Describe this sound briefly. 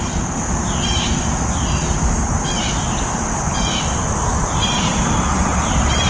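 Late-summer outdoor chorus: a steady high insect buzz.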